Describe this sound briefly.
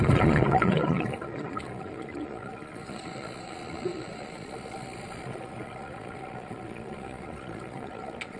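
Scuba diver's breathing heard underwater.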